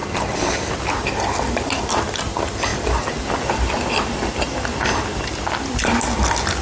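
A person chewing and biting food close to the microphone, with irregular small wet clicks and smacks throughout.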